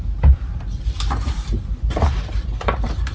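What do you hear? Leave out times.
Paper-crafting materials being handled on a desk.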